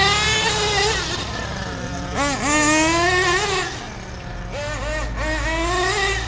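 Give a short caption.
Small .28 nitro engine of a 1/8-scale radio-control car revving up and down as it is driven. Its high whine rises and falls over and over.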